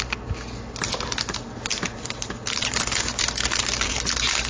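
Shiny foil wrapper of a Panini Prizm basketball card pack crinkling as hands handle it, a run of short sharp crackles that comes thicker in the second half.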